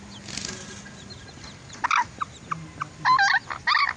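Short bird squawks: one sharp call about two seconds in, then two longer, wavering calls close together near the end.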